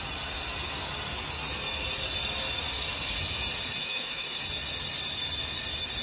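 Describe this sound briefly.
Steady, loud industrial hissing with a low hum underneath, the continuous noise of a gas processing plant's equipment and pipework.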